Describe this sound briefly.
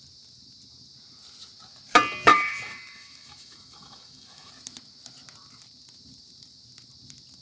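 Steady, shrill chorus of insects, with faint ticks and scrapes of a knife scraping the charred skin off a singed trotter.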